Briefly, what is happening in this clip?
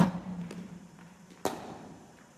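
Cricket practice in an indoor net: a bowling machine firing balls.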